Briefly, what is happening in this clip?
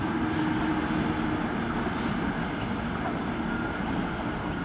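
Sydney Trains Waratah (A set) double-deck electric train pulling out of the platform: a steady rumble of wheels on rail.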